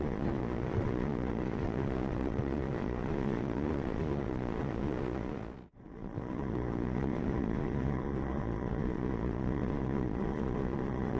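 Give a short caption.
Wind rushing over the microphone of a bike-mounted camera on a tandem bicycle moving at speed along a paved highway: a steady, dense low rumble.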